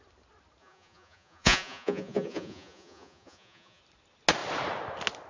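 Two pistol shots about three seconds apart. The second is followed by about a second of rushing blast noise, with one more sharp crack in it, as the bottle in the campfire bursts and throws up a cloud of ash and smoke.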